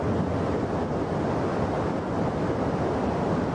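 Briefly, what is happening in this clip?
Steady, loud rush of a fast mountain torrent flowing close by.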